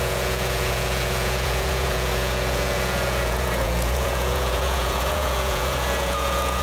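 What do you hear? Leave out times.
Bobcat 863 skid steer's diesel engine running steadily as the machine drives and works its loader arms, its pitch shifting as the hydraulics take load.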